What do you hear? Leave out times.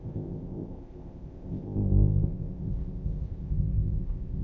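Rolling thunder.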